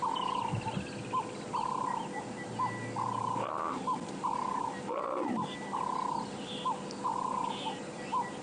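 Leopard panting heavily in a steady rhythm, a longer breath then a short one about once a second, as she digests a large meal. About halfway through come two louder, rougher sounds, the second the loudest.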